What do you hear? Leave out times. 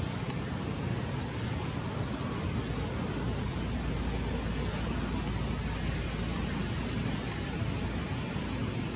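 Steady rumbling outdoor noise at an even level, heaviest in the low end.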